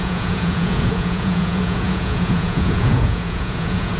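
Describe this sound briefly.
Norfolk & Western 611, a 4-8-4 steam locomotive, running under way: its exhaust beats at the stack (stack talk) over a steady low hum.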